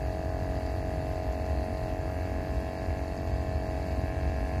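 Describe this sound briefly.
A steady hum of several held tones over a low rumble, unchanging throughout.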